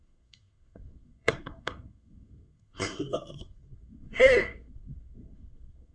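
A woman laughing softly under her breath: a few breathy chuckles from about halfway through, the strongest a little later. A few short clicks come before them.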